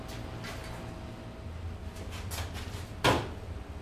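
Light knocks and handling noise of a cut metal chassis tube being set against a car's front end, with one sharp, louder knock a little past three seconds in, over a steady low hum.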